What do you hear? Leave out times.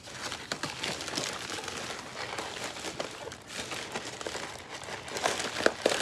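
Paper and plastic packaging crinkling and rustling as it is handled, with many small crackles throughout.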